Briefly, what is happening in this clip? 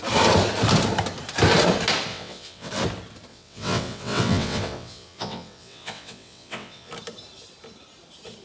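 Hands working a carburetor and its cables loose from a small two-stroke motorcycle engine on a workbench.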